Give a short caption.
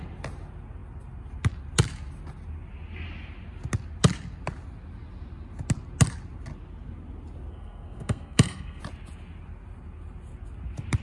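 Soccer ball volleyed against a concrete block wall and caught on the rebound, over and over.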